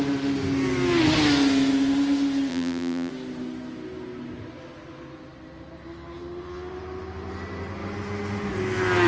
Brands Hatch GP Circuit, West Kingsdown, Longfield, UK - british superbikes 2005 ... superbikes ...
british superbikes 2005 ... superbikes qualifying two ... one point stereo mic to minidisk ...
8 October 2005